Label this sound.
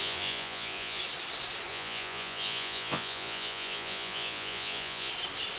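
background noise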